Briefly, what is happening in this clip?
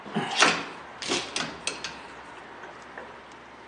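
Irregular clanks and knocks of metal suspension parts and tools being handled at a pickup's front upper control arm. They come in several short clusters.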